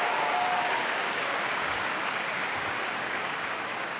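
Audience applauding steadily, the clapping slowly dying down.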